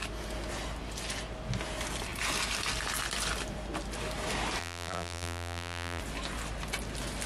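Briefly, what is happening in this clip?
Hands patting and smearing wet mud over a foil-wrapped food parcel, the aluminium foil crinkling irregularly under the fingers as mud is scooped up and pressed on.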